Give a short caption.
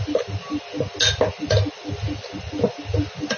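A metal spoon stirring dry spice powder in a small glass bowl.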